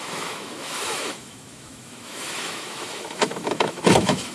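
Ford Fiesta Mk6 round dashboard air vent being gripped and pried out of its housing: a quick cluster of sharp plastic clicks and snaps about three to four seconds in, after softer rustling as the hands take hold of it.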